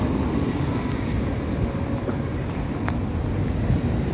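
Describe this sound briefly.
Street traffic running steadily, with one motor vehicle passing close.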